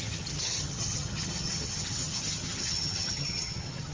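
Black plastic bag rustling and crackling as a monkey clutches it, loudest about two-thirds of a second in, over a steady low rumble. A brief thin high tone sounds about three seconds in.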